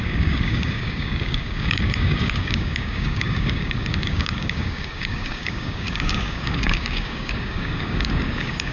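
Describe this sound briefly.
Wind buffeting the microphone over choppy open water, with water lapping and scattered sharp clicks and ticks.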